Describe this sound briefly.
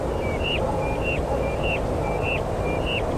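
A bird calling in a steady, repeated rhythm.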